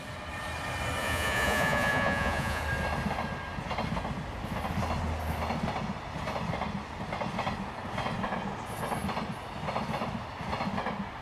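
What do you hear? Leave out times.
High-speed electric-hauled container freight train passing close by. The locomotive comes in with a whine that falls in pitch as it goes past.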